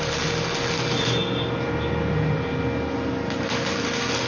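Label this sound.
welding arc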